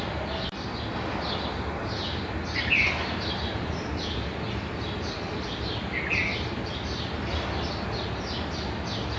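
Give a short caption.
Small birds chirping continuously.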